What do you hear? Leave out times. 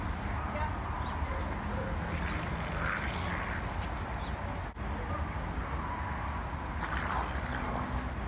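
A dog growling and barking as it grabs and wrestles a fake dog, over a steady background rumble.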